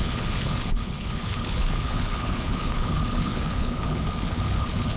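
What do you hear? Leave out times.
Duck heads sizzling on the grate of a gas grill, a steady crackling hiss.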